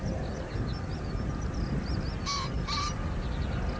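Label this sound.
crow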